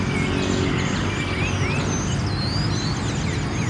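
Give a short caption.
Birds chirping and calling, many short rising and falling notes, over a steady low outdoor rumble.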